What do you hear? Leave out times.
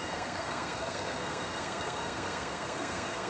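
Steady rushing cabin noise of airflow and engines inside a refuelling tanker aircraft's boom operator compartment.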